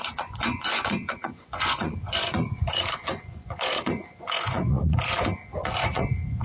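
A 1/2-inch drive hand ratchet clicking in short bursts, about two a second, as its handle is swung back and forth to tighten mounting bolts.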